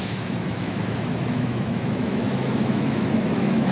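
Vehicle engine running steadily, with a short hiss right at the start; the drone grows slightly louder toward the end.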